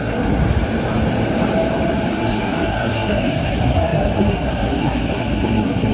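JR Yokohama Line E233-series electric train running along the platform: a steady rumble of wheels on rail. A fainter whine rises a little in pitch midway through.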